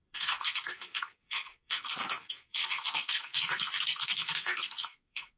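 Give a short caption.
Rapid typing on a computer keyboard.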